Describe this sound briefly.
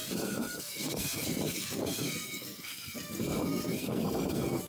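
Electric disc sander with a coarse round sanding disc grinding weathered, blackened wood off a hanok's pillars and rafters.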